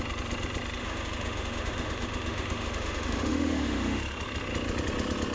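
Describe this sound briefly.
Enduro motorcycle engine running at a steady idle.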